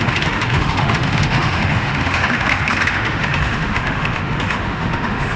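Model trains running on an exhibition layout, a steady whirr with many small clicks, over the general noise of a large hall.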